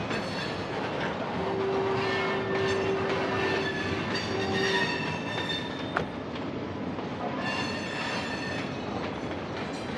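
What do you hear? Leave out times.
Freight train of autorack and gondola cars rolling slowly past, a steady rumble of steel wheels on rail.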